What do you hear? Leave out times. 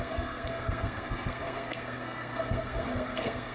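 Room tone: a steady low hum with scattered faint clicks and irregular low bumps.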